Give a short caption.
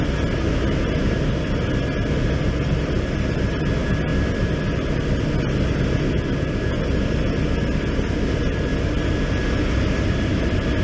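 Loud, steady din of a cargo ship's engine room, many machines running at once, with a thin steady whine on top.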